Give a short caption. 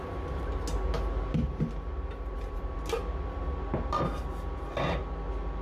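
Induction cooktop humming steadily.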